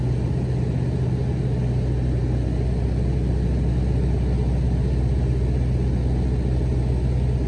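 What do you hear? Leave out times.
Light aircraft's piston engine and propeller in flight, a steady low drone heard from inside the cabin.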